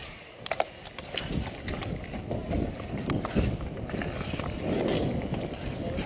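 Roller-hockey skate wheels rolling and striding over a sport-court rink surface, with a stick pushing a puck along and wind rumbling on the body-worn microphone. The noise grows louder near the end as the skater speeds up.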